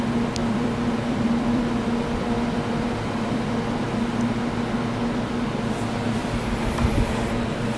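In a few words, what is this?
machine hum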